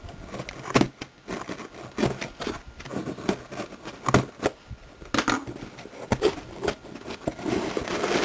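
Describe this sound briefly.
Cardboard and plastic packaging being handled and opened close to the microphone.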